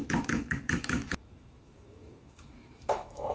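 A metal utensil clicking against a glass dish as sour cream and egg yolks are beaten together, about five clicks a second, stopping suddenly a little under one and a half seconds in. A single knock follows near the end.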